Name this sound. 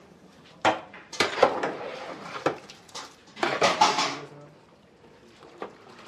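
ladle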